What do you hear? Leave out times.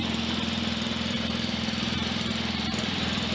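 1963 Wheel Horse 633 garden tractor engine running steadily while the tractor pushes snow with its front dozer blade.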